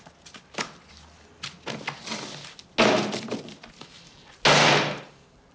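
Scattered footstep-like knocks on a hard floor, then a loud thud about two and a half seconds in and a door slammed shut near the end, the loudest sound.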